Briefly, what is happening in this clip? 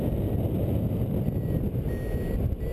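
Wind buffeting the camera microphone in flight under a paraglider, with a variometer beeping in short repeated tones throughout. The beep pitch shifts up and down as the climb rate changes, a sign the glider is in rising air.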